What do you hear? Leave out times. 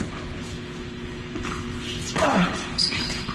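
Tennis ball hit and bouncing during a rally: a few sharp pops.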